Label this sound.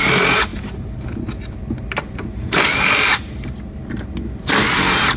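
power driver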